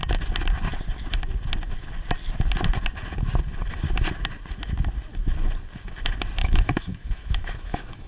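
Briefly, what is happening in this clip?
Jostling and rubbing noise of a GoPro camera strapped to a Staffordshire bull terrier's back as the dog moves: a constant irregular clatter of knocks over a low rumble.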